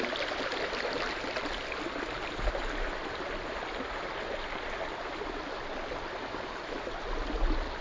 成功里, 埔里鎮, Nantou County - Stream sound
Walking along the river
Nantou County, Taiwan, 20 April